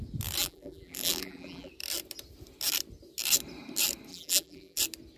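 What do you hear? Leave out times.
Ratchet wrench clicking in short quick runs, with metal knocks, as bolts on a drum mower are worked.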